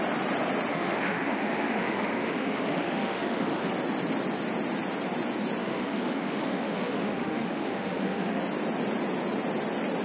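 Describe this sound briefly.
Steady rushing of flowing water, an even hiss-like wash that slowly fades.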